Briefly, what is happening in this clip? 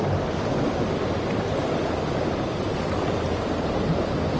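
Waves breaking and rushing in the inlet, with wind buffeting the microphone and the low steady drone of boat engines underneath.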